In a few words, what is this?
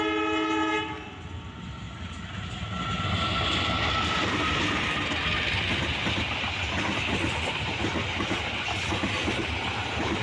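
train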